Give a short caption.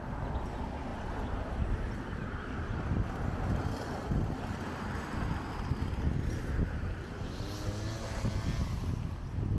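Outdoor roadside ambience: cars passing on the street, with wind buffeting the microphone as a low rumble.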